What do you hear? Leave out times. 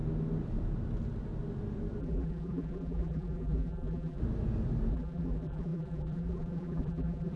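Inside the cabin of a VW Golf 7 with the 2.0 TDI four-cylinder turbodiesel.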